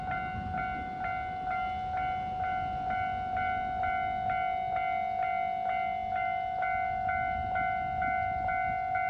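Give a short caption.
Japanese railway level crossing's warning bell ringing continuously in a rapid repeating pattern.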